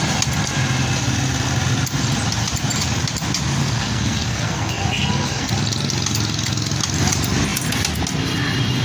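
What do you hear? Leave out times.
Intermittent clunks and knocks of a hand-lever french fry cutter as raw potatoes are pressed through its blades, over a steady rumble of street traffic and engines.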